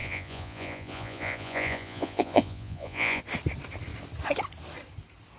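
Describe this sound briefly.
Beagle puppies whining and yipping in short, repeated high cries.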